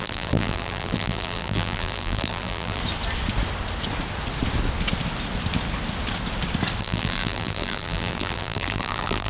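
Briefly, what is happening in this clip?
Horse hoofbeats thudding irregularly on the soft dirt footing of a show arena.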